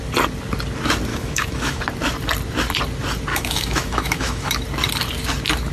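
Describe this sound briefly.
Close-up chewing of a mouthful of crunchy Fruity Pebbles cereal in milk.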